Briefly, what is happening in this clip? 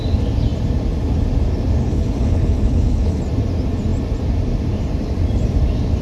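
Steady low rumble of a car driving on a paved road, heard from inside the car.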